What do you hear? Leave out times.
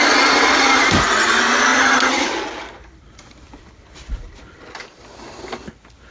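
Toy RC car's small electric drive motor and gears running with a steady whine as it drives on carpet.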